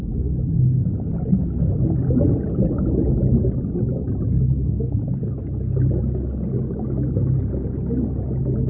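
Muffled underwater rumble with bubbling from a scuba diver's exhaled air, over a steady low hum.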